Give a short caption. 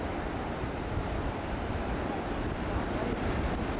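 Ocean surf washing in a steady noise, with wind buffeting the microphone.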